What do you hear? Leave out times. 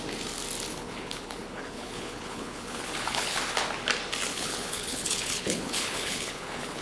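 A large sheet of glossy photographic print paper being torn and peeled back by hand, with irregular crackling rips.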